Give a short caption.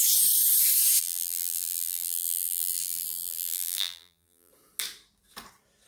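Screw cap of a plastic bottle of fizzy orangeade being twisted open.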